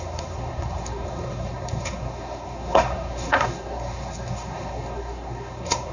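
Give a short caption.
Knife work on a cutting board while black sea bream are being cut open: scattered, irregular sharp clicks and taps of the blade and fish on the board.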